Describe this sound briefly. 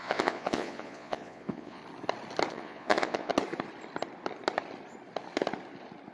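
Many fireworks going off at once.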